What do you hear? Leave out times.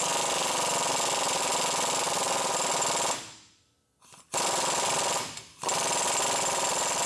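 Pneumatic impact wrench hammering on a differential pinion nut in four runs.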